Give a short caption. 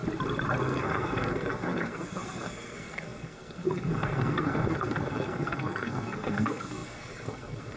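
A scuba diver breathing through a regulator underwater.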